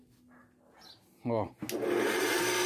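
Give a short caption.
A quiet stretch with a few small clicks and knocks.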